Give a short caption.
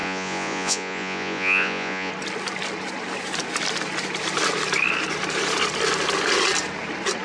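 Paper rustling and crumpling in noisy bursts, with a few sharp clicks, as paper is handled and stuffed into a bellows hive smoker to be lit.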